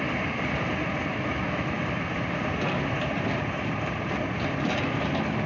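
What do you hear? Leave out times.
Heavy diesel engines of a log-grapple loader and a logging truck running steadily.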